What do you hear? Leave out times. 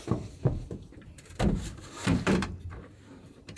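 Irregular knocks, clacks and thuds of a folding aluminium camp table being unfolded and set up.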